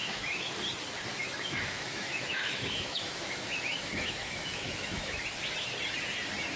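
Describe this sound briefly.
Outdoor ambience: a steady background hiss with small birds chirping on and off throughout.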